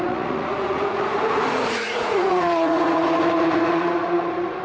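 Lamborghini supercar engine running hard, its pitch rising for about two seconds, then dropping sharply and holding steady.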